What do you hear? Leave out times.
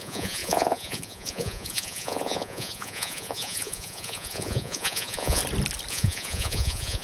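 Water slapping against a small wooden boat's hull, with uneven gusts of wind on the microphone and scattered knocks and clicks.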